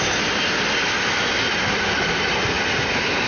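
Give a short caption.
EN57 electric multiple unit rolling past on the near track, with wheel and running noise on the rails.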